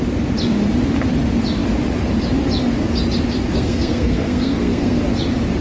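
Short, falling bird chirps, about one a second with a quick run of several near the middle, over a steady low rumble.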